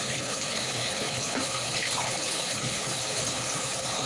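Mutton and masala sizzling steadily in a pressure cooker on the stove, an even soft hiss with a couple of faint light clicks.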